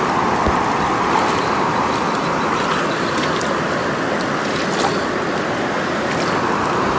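Steady rushing of a shallow river flowing around rocks, with a couple of faint clicks.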